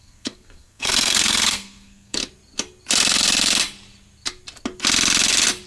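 Cordless 1/2-inch Ridgid impact wrench hammering lug nuts down through a 100 ft-lb torque stick on a 22 mm socket: short bursts of under a second, about every two seconds, one burst per nut, with small clicks between them as the socket is moved to the next nut. The torque stick holds each nut to about 100 ft-lb.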